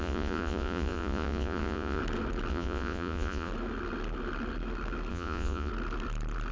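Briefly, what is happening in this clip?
Steady, loud rushing noise of riding a bicycle, heard from a bike-mounted camera: wind on the microphone and tyres rolling on the pavement, with a constant hum under it.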